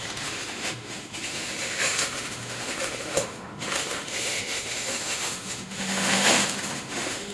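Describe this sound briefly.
A plastic courier mailer bag being pulled and torn open by hand: irregular crinkling and rustling of the plastic.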